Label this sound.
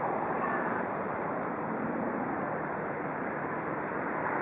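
ambient noise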